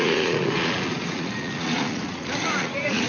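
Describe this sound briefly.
Several demolition-derby cars' engines running and revving at once, pitch rising and falling, over crowd voices.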